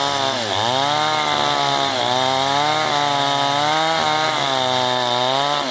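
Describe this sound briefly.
A two-stroke chainsaw runs at full throttle, ripping lengthwise through a log of very hard wood.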